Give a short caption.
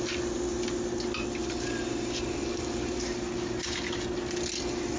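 Breaded banana-blossom pieces being set down one at a time on a perforated metal deep-fryer basket: a few soft taps and light clicks, over a steady low hum.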